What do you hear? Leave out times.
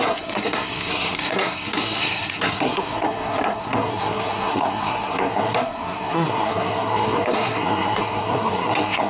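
Metal potato masher mashing boiled potatoes in a nonstick frying pan: an irregular run of knocks and clicks as the masher presses down and strikes the pan.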